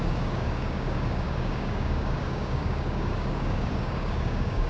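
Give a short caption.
Steady drone of an idling diesel fire engine, a constant low rumble under a broad noise.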